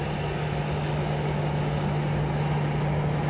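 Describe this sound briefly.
Jet airliner engines running some way off.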